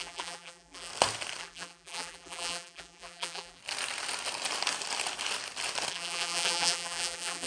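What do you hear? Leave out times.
Thin plastic bags crinkling and rustling as a bundle of small bagged diamond-painting drills is handled, pulled out of its clear outer bag and unfolded into strips. The crinkling comes in bouts.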